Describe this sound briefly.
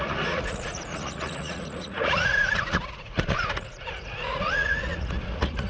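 RC car driving on a dirt track, heard from a camera mounted on the car: its motor whines up and down in pitch with the throttle over a constant rush of tyre and chassis noise.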